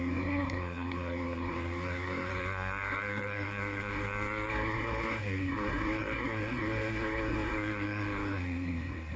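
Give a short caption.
ATV engine running under throttle, its pitch rising and falling as the rider speeds up, eases off and shifts. A few sharp knocks come from the machine jolting over the rough trail.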